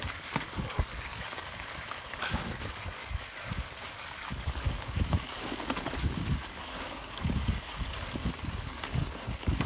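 Mountain bike riding downhill over a leaf-covered dirt trail: a steady rush of tyre and ride noise with irregular knocks and rattles from bumps, and gusts of wind rumbling on the camera microphone.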